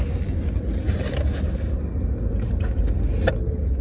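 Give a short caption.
Low steady rumble inside a car, with a few faint clicks and small handling noises.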